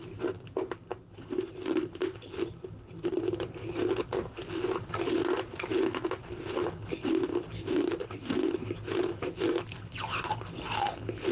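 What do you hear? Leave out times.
Close-miked crunching and chewing of baked clay: a piece of a terracotta pot is bitten and ground between the teeth.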